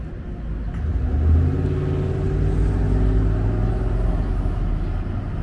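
A car driving past close by, its engine getting louder about half a second in and its note rising a little as it accelerates, over steady street traffic.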